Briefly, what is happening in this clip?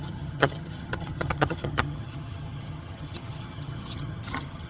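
Scattered sharp clicks and taps of screwdrivers and small parts against the metal floor and pedal bracket of a Mercedes W126 footwell, over a steady low rumble.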